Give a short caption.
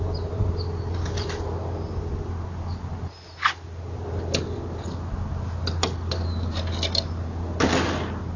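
A rubber wiper refill being slid into the metal channel of a rear window wiper blade, heard as intermittent soft scrapes and sharp little clicks of rubber and metal. A steady low hum runs underneath, with faint bird chirps.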